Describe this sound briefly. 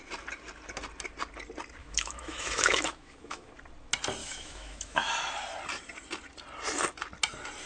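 A person chewing food, with several loud slurps of cold buckwheat noodles (mul-naengmyeon) and broth.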